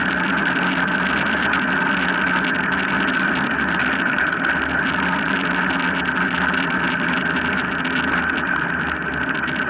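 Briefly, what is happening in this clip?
Steady rolling noise of a dog-pulled rig's wheels on a tarmac path, with a constant high hum running underneath.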